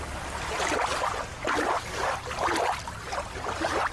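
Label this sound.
water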